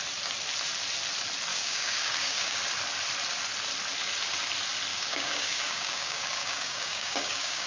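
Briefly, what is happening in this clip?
Turmeric-coated fish pieces sizzling steadily as they fry in hot oil in a pan, with a few light clicks from stirring.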